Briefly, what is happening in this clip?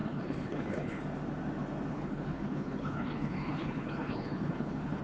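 Outdoor city street ambience: a steady rumble of traffic with indistinct voices.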